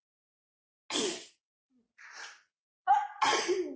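A woman sneezing several times: once about a second in, faintly near the middle, then a louder double sneeze near the end.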